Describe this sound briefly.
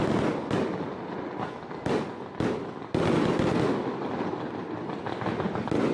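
Fireworks display going off: a continuous, dense string of loud bangs and crackles from bursting shells, overlapping one another without a break.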